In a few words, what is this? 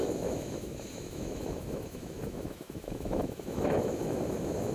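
snow travel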